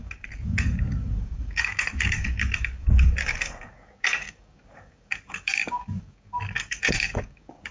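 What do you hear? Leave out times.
Plastic toy shinkansen cars of a Plarail E3 series Tsubasa set clicking and clattering against each other and the wooden floor as they are handled and coupled, in irregular runs of sharp clicks.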